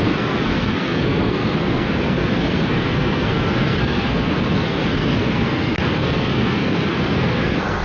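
Steady, even rushing of a nearby waterfall.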